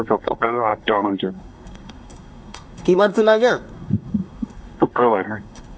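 People talking in short spells with pauses between them, with a few faint clicks in the gaps.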